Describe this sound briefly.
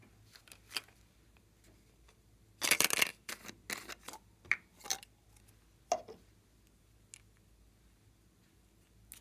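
Small plastic pens and caps being handled.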